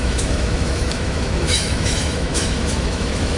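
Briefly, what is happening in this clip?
BNSF freight train passing close beneath, led by diesel locomotives: a deep, loud engine rumble.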